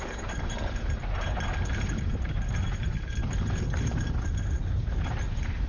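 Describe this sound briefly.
Mountain bike rolling fast down a dry dirt singletrack: tyres crunching over dirt and stones and the bike rattling with many small clicks and knocks, over a heavy, steady wind rumble on the camera microphone.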